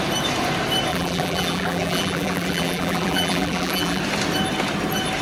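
Automatic bouillon cube wrapping machine line running: a steady hum under dense mechanical clatter, with a short high chirp repeating about one and a half times a second.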